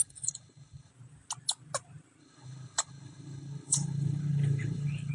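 A few scattered sharp clicks, then from about four seconds in a distant vehicle engine hum fading in and growing louder.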